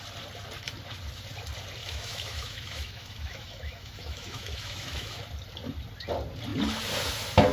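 Water sloshing and trickling in a metal basin as something is washed by hand, with a louder clatter near the end.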